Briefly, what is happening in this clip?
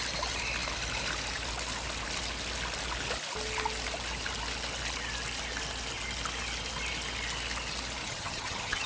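Steady rush of running water.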